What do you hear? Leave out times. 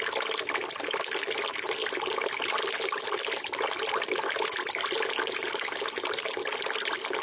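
Small resin garden fountain with its recirculating pump running.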